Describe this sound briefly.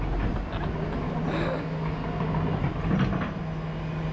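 Tractor engine running steadily as it tows a sailboat out of the water and up the beach, with scattered knocks and clicks.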